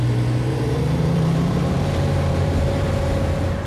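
Motorboat engine running under throttle, its note climbing a little about a second in and then holding steady, over a rush of water and wind.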